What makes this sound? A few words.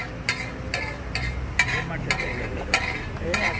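spatula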